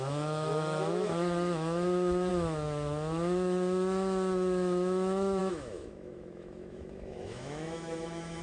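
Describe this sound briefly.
Chainsaw cutting through a tree trunk.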